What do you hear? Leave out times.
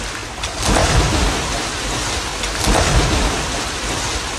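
Open speedboat running over the sea: a steady low engine hum under rushing water and wind.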